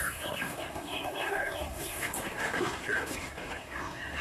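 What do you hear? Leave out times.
Chickens clucking in many short, repeated calls, with scattered sharp knocks and clicks.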